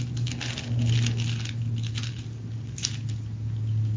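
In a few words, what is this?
plastic sheet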